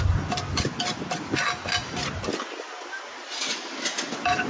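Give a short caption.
Metal spoon clinking against a small metal cup and the clay mortar as papaya salad is scooped out: scattered sharp clinks.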